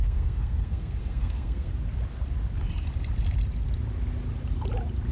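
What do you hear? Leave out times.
Wind rumbling on the microphone, with faint sloshing and small splashes of legs wading through shallow seawater over a reef.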